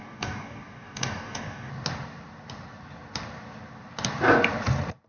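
Computer mouse clicking: about seven separate sharp clicks spread over four seconds, over faint room hum. Near the end comes a brief louder, voice-like sound, and then the sound cuts off suddenly to dead silence.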